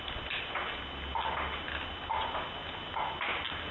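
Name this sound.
footsteps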